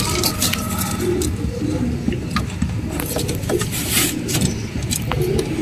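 Domestic pigeons cooing in a loft, low and repeated, with a few short sharp clicks scattered through.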